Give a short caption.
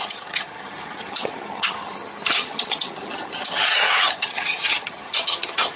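Manual lever bead breaker being worked to break the bead of a motorcycle front tyre: repeated metallic clinks and rattles from the tool's lever and arm.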